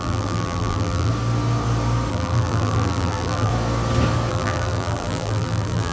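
A steady machine hum: a strong low drone with faint higher whining tones, holding level with no breaks.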